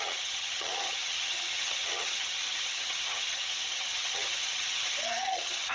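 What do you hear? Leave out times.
Sliced onions and bell peppers sizzling steadily in olive oil in a very hot skillet, with a few light knocks.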